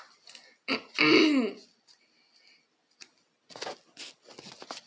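A short vocal sound about a second in, then a run of small clicks and crinkles as a foil baseball card pack is snipped and pulled open.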